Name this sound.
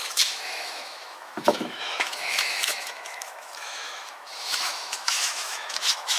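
masking tape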